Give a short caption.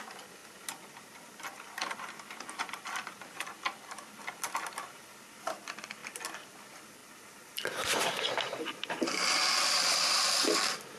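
Model train running on OO-gauge track: the small electric motor whirs and the wheels click over the rail joints.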